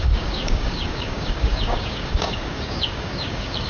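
Small birds cheeping: a steady run of short, high chirps, each falling in pitch, several a second. Two sharp clicks come through, one near the start and one about halfway.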